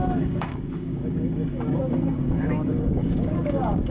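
Portable fire pump engine running with a steady hum, with a single sharp crack about half a second in and shouting voices over it.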